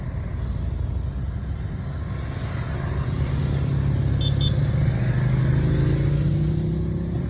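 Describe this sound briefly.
A procession of motorcycles riding past one after another, their engines rising and falling in pitch as each one passes.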